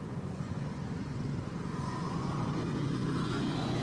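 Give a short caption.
Road traffic: a low steady engine hum.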